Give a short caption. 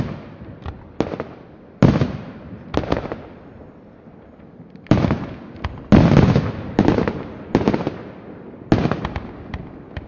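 Aerial firework shells bursting in an irregular volley of about two dozen loud bangs, each trailing off in a long echo.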